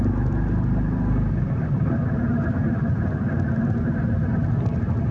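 Motorcycle engine running while being ridden at a steady pace, heard from the rider's seat as a continuous low drone; the deepest part of it eases off about one and a half seconds in.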